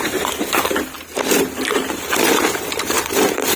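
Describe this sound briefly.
A woven plastic seed sack rustling and crinkling as it is handled, with scattered sharp clicks.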